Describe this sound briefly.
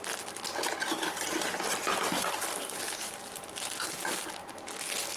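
Plastic wrapping crinkling and a cardboard phone box with its packed accessories being handled by hands: irregular rustles, crackles and small clicks, with a faint steady hum underneath.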